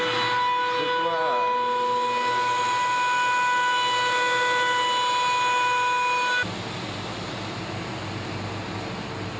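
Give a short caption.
Woodworking shop machines running: a steady high mechanical whine.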